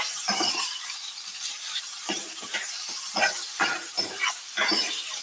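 Sliced bell peppers and onions sizzling in oil in a stainless steel skillet, with a metal spoon scraping and knocking against the pan as they are stirred, a stroke every half second to a second.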